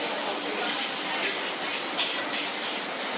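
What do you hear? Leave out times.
Char koay teow noodles stir-frying in a wok over a gas burner: a steady loud hiss and sizzle.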